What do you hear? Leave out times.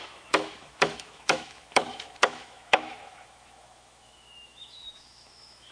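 A hammer driving nails into framing lumber.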